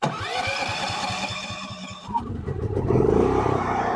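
Pulsar PGD105TiSCO tri-fuel inverter generator starting on propane: the electric starter cranks with a whine and a rapid, even pulse, the engine catches about two seconds in and runs up loud, then eases down near the end.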